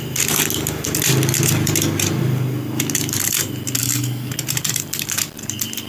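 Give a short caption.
Plastic candy packaging crinkling and crackling as small hands handle and open it, in a string of short, irregular rustles.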